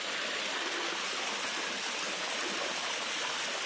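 Steady, even rush of running water: a mountain stream spilling down the rock face as a small waterfall.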